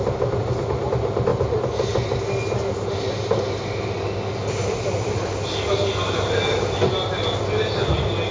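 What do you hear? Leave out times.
Running noise heard inside the passenger cabin of a JR East 185-series electric train under way.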